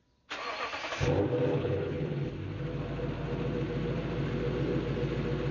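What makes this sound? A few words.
car engine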